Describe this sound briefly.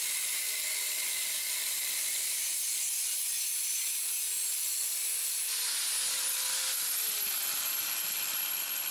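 Handheld angle grinder with an abrasive disc running against steel, a steady hiss over a thin high motor whine as the disc bites into the welded square tubing and plate.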